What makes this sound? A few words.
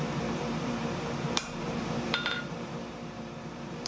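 hammer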